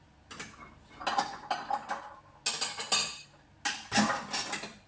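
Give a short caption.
Dishes clattering and clinking as a plate is pulled out from among others.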